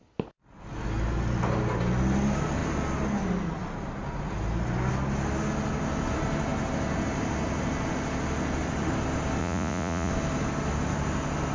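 Motor vehicle engine coming in about a second in, revving up and down twice, then running steadily.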